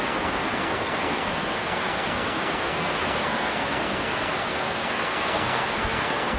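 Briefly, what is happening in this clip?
Fast-flowing underground stream cascading over rocks and a small waterfall: a steady, loud rush of water.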